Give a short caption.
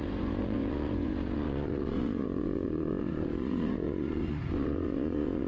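Motocross bike engine running hard through deep sand, heard from on board. Its pitch rises and falls again and again as the throttle opens and closes, with several deeper drops in the revs along the way.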